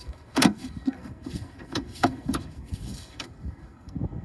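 Scattered clicks and knocks of hands handling parts in a car's engine bay, the loudest about half a second in and several lighter ones after.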